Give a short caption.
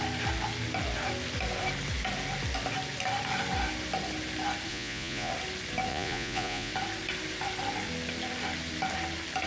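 A spatula stirring in a non-stick frying pan.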